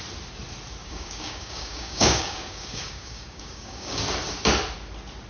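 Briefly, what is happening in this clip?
Knife slitting the tape on a large cardboard box, with the cardboard scraping and rustling as it is cut and handled.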